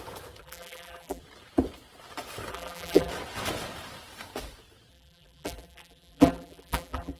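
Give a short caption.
Irregular sharp knocks and cracks, some with a short ring, mixed with stretches of dry rustling.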